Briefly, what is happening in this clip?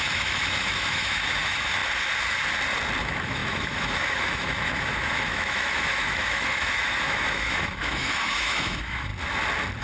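Freefall wind rushing over a skydiver's camera microphone: loud, steady noise.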